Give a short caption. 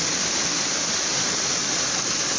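Small waterfall on a mountain stream, water rushing and splashing steadily.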